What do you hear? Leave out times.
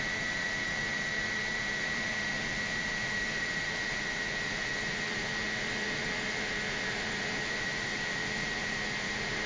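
Motor and propeller of a radio-controlled flying-wing model plane in flight, heard from on board: a loud, steady high-pitched whine over a heavy hiss.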